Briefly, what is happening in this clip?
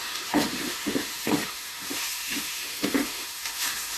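Cubes of meat and chopped onion sizzling gently in oil in a clay tagine over a low flame, with a wooden spoon stirring and scraping against the clay in short strokes.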